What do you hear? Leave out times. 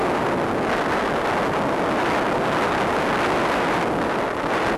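Wind rushing over the microphone of a camera worn by a skier going downhill, with skis sliding over packed snow: a loud, steady rushing noise that swells and eases a little.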